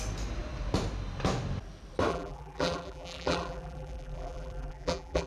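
Knocks as a TRS aftermarket motorcycle exhaust is forced onto its pipe over a tight-fitting gasket: five spaced knocks, then a quicker run of about four a second near the end.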